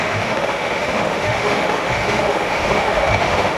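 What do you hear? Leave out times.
Electric hand mixer running steadily, its beaters whisking cake batter in a plastic bowl.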